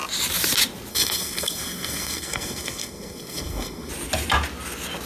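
A few faint, sharp clicks and light handling noises in a quiet small room, the sharpest about a second in and another near the end.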